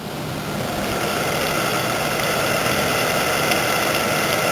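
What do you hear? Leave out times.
Water boiling in a stainless steamer pot under an artichoke.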